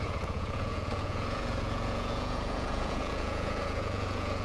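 Dirt bike engine running steadily under way on a dirt track, heard close from the rider's helmet.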